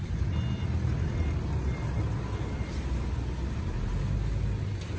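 A heavy dump truck's diesel engine rumbling as the truck drives past close by.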